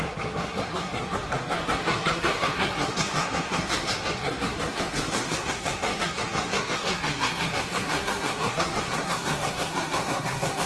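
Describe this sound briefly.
Reading & Northern steam locomotive 425 working its train, its exhaust chuffing in a rapid, even beat with steam hiss.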